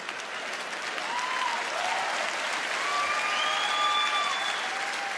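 Large theatre audience applauding after a punchline. From about a second in, a few held voices whoop over the clapping.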